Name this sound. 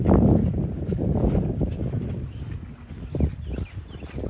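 wind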